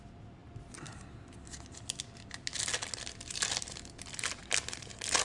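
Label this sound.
card pack wrapper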